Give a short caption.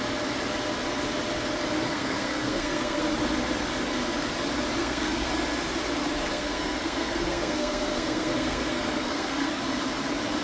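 UV floor-curing machine running steadily as it cures a fresh coat of finish on hardwood: an even hum from its cooling fans and lamp unit, with a few faint steady tones on top.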